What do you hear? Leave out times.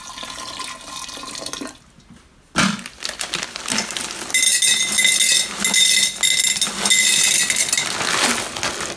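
Frozen ume plums and rock-sugar lumps clattering into a large glass jar as they are tipped from a crinkling plastic bag, in several bursts of rustling and clinking.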